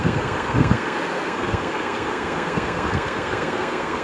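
Steady rushing hiss of kitchen background noise, with a couple of soft low thumps in the first second.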